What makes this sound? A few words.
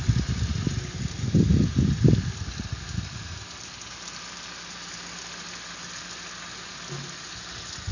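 ambient noise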